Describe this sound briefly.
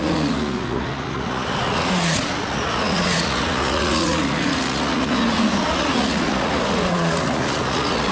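IMSA prototype and GT race cars passing one after another at full speed, engines loud and continuous, each pitch falling as the car goes by and shifts down for the braking zone.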